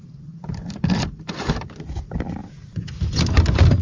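Key turning in a car roof box's lock, followed by a series of short plastic clicks and rattles as the lid's latches are released.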